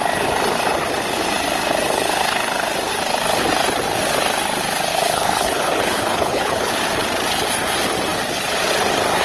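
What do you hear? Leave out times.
Airbus H145 air ambulance helicopter hovering low.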